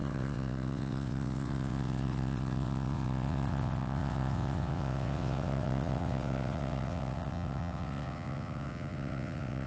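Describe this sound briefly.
Vikyno RV125-2 hand tractor's single-cylinder diesel engine running steadily under load as its cage wheels work through paddy mud.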